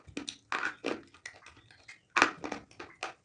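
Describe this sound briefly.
Slate pencils being bitten and chewed: sharp, dry crunches in bursts separated by short pauses.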